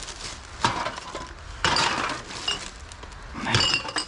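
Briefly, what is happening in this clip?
Empty aluminium drink cans and bottles clinking and clattering as they are handled and tossed onto a pile of cans, in many short, irregular knocks.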